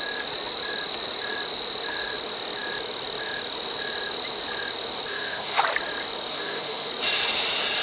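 Insects trilling in a steady high chorus, with a lower chirp repeating a little under twice a second. A single sharp click comes about five and a half seconds in, and a louder steady hiss takes over about six and a half seconds in.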